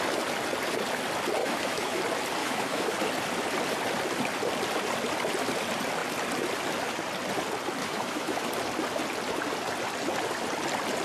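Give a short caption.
Small rocky stream cascading over boulders in a series of short falls: a steady rush of water.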